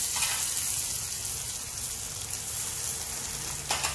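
Chopped tomatoes sizzling in hot mustard oil with browned onions in a steel kadai. A brief louder flare of sizzle comes about half a second in and again near the end, as the chopped green chillies go in.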